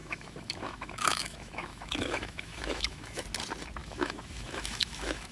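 Close-miked eating: crisp bites into raw cucumber and crunchy chewing, a run of short crunches with the loudest a little over half a second in.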